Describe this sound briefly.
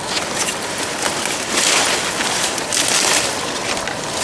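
Leafy garden plants rustling and crackling as they are handled and beetroots are pulled up by hand.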